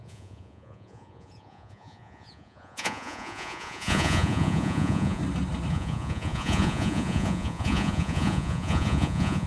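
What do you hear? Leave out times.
Old-body-style GM pickup truck's engine starting.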